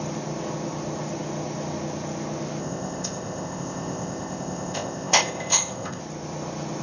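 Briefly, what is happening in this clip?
Steady electric machinery hum made of several low tones.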